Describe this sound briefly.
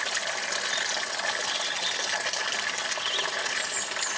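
Bath tap running steadily, water pouring into a roll-top bath as it fills.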